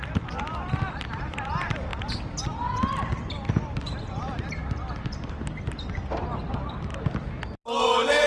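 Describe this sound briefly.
Live sound of a youth football match: players calling and shouting to each other on the pitch, with the knocks of the ball being kicked over a steady low rumble.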